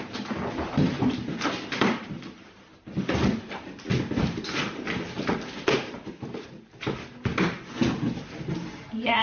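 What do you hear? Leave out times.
A cardboard parcel being opened by hand: scissors snipping and slicing through packing tape, tape tearing, and the cardboard flaps and packaging crackling, rustling and knocking in an irregular string of sharp clicks and scrapes.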